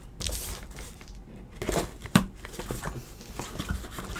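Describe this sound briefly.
Hands tearing open a sealed case of trading-card boxes: shrink-wrap and cardboard crinkling and ripping in irregular bursts.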